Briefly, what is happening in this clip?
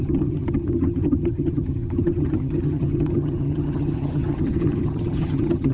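Loud, steady low rumble of wind buffeting and trail vibration on the microphone of a GoPro Session mounted on a mountain bike riding a forest trail.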